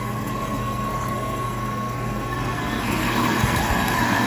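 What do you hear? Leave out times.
Emeril Lagasse Power Air Fryer 360 XL running on air fry at 400°F.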